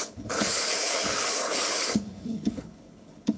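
Compressed-air paint sprayer spraying a test burst: a loud steady hiss with a short break just after the start, stopping about two seconds in. A few light clicks follow near the end.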